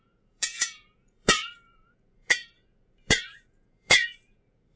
me hitting a metal compressed air can. it makes some nice pitch shifting reverberations when tapped. this was recorded at my desk
compressed, spray, warping, hit, impact, metallic, can, foley, metal